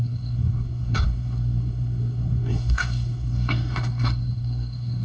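A few sparse sharp clicks, the loudest about three seconds in, from a hand wrench tightening the muffler screws on a Stihl 028 chainsaw, over a steady low hum.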